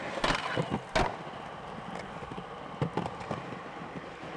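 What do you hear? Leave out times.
Skateboard wheels rolling on concrete, with repeated sharp clacks of the board popping off and landing.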